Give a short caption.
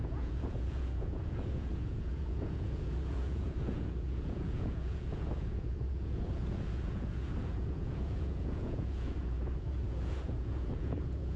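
Boat engine running steadily with a low drone, under water rushing past the hull and wind buffeting the microphone.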